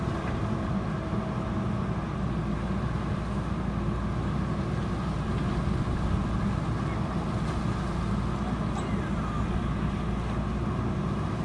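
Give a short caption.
JCB backhoe loader's diesel engine running steadily while the backhoe arm digs, with a faint steady whine over the engine.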